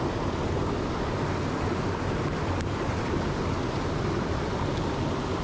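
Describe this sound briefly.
River water rushing steadily over and between boulders in a small rapid.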